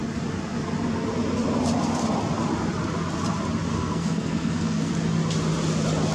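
A motor engine running steadily, a low hum that gets a little louder about a second in.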